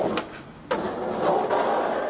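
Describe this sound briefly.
Skateboard on concrete.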